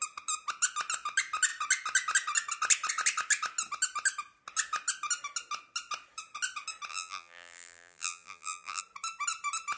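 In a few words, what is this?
squeaky toy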